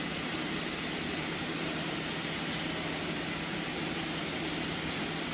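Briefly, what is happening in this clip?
Hot air welding machine running, its hot-air blower hissing steadily.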